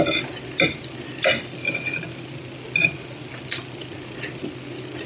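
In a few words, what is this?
fork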